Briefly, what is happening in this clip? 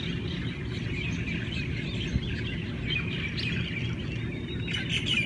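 Dawn chorus of many birds singing at once, a dense, unbroken twittering of chirps with a few squawks mixed in, over a low steady background rumble.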